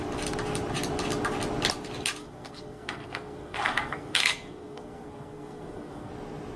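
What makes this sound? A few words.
plastic case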